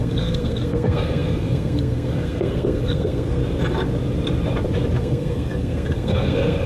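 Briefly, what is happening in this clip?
Hands handling a plastic wiring connector at a frame-mounted module: scattered small clicks and scrapes over a steady low hum.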